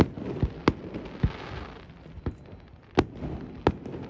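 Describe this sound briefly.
Fireworks display: a rapid, unbroken barrage of shell bangs.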